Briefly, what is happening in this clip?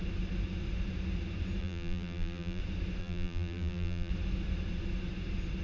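Steady flight-deck noise of an Airbus A319 descending on approach: the rush of airflow and engine hum inside the cockpit, with a few steady tones running through it.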